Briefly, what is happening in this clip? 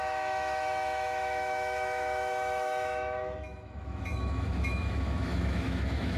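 Diesel locomotive's multi-note air horn blowing at a crossing.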